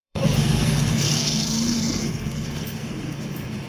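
Small motorcycle engine running as it rides past close by. It is loudest in the first two seconds, then fades over steady street traffic.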